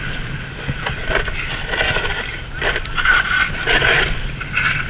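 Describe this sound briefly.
Snowboard sliding over snow: a continuous hiss of the base on the snow.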